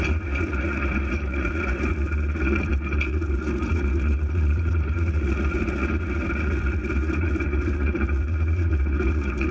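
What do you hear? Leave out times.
Polaris RZR 800 side-by-side's twin-cylinder engine running steadily while it drives, with a heavy low rumble.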